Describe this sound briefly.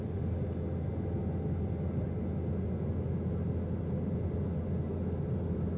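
Cabin noise of an Embraer 190 airliner in its climb after takeoff: the steady drone of its two GE CF34 turbofans and the rush of air, heard inside the cabin.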